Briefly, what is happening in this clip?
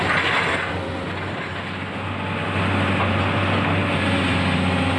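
Komatsu hydraulic excavator's diesel engine running steadily under load, with clanking from the machine's tracks and the rocks it handles.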